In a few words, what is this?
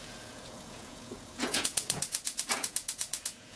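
frying pan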